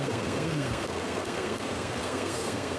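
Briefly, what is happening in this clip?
Steady rush of a stream.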